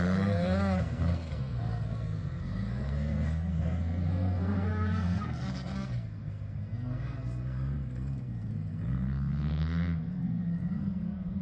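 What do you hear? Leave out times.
Off-road motorcycle engines revving and passing on a dirt track, the pitch rising and falling with each throttle change.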